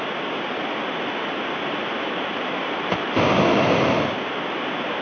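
Steady hiss of static on a live broadcast audio feed during a signal dropout, swelling louder for about a second around the middle.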